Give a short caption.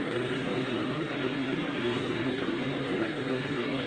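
Seaweed simmering and bubbling in sauce in a nonstick frying pan, stirred with a wooden spatula, over a loud, steady rushing noise.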